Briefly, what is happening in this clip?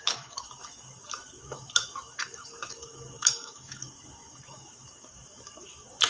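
Close crunching from biting and chewing something hard and dry.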